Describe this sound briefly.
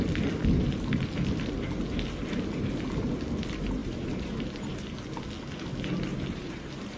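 Thunderstorm: steady, heavy rain.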